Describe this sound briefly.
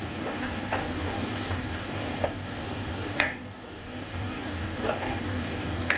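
Wooden spoon stirring mushroom risotto in a stainless steel sauté pan over a soft sizzle.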